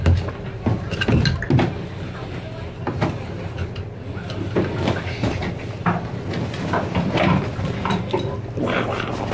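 A raccoon clambering over a wooden bunk bed and onto its sheets: irregular rustles, scrapes and light knocks as its claws work over fabric and wood, loudest about one and a half seconds in and again past the middle.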